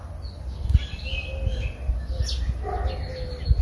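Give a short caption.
Small songbird held in the hand singing: a string of short, high chirps and warbling phrases.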